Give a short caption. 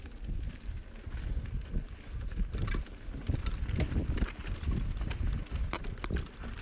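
Mountain bike riding fast down dirt singletrack, heard from a camera on the bike: wind buffeting the microphone, with frequent clacks and rattles from the bike over bumps.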